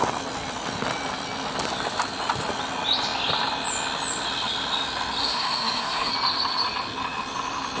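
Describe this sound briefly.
A garden-scale model train of loaded wagons rolling along outdoor track with a steady running noise and occasional faint clicks. Birds chirp in short calls throughout.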